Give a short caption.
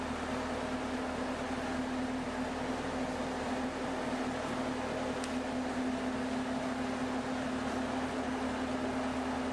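Steady mechanical hum with a constant low drone, unchanging throughout.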